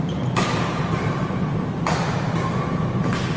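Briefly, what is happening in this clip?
Badminton rackets striking a shuttlecock in a doubles rally, an irregular run of sharp smacks, with short high squeaks of shoes on the court mat and a steady low hum underneath.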